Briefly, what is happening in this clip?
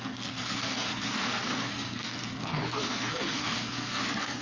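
Foil (mylar) balloons crinkling and rustling with many small crackles as a dog bumps into them and tangles in their ribbons.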